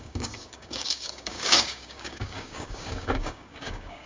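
Scattered light handling noises: rustles, scrapes and soft knocks in a small room, with a longer hissing scrape a little under two seconds in.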